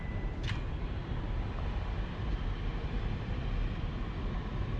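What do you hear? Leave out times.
Steady street traffic noise, with scattered clicks and knocks from a plastic meal tray and its packaging being handled. Late on there is one brief high beep.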